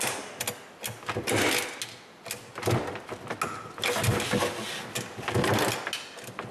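Razor-blade knife cutting and scraping through the plastic grille of a Mahindra eMax 22 tractor, about six short rasping strokes at irregular intervals, roughly one a second.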